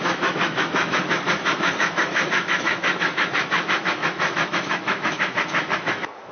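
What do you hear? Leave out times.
Ivatt 2MT two-cylinder steam locomotive working hard.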